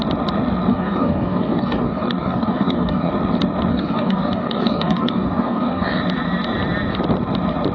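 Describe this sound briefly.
Steady rush of wind on the microphone mixed with road-bike tyre noise, riding at about 22 to 24 mph.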